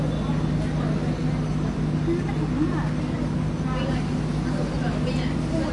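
Steady low hum of a busy indoor hall, with faint voices talking in the background that grow a little more noticeable in the second half.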